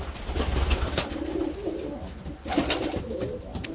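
Domestic pigeons cooing, several low rolling coos overlapping, with a few short sharp clicks among them.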